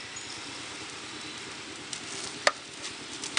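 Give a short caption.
Open wood fire burning steadily under a large cooking pot.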